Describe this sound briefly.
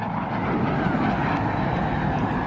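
Engine noise of an F-22 Raptor jet fighter and a P-38 Lightning twin-engine propeller fighter flying past together in formation.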